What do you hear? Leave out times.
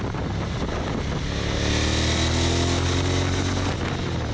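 Suzuki DL1000 V-Strom's V-twin engine heard from the rider's seat while cornering, its note climbing and falling several times as the throttle is opened out of bends and closed into them. Wind buffets the microphone throughout.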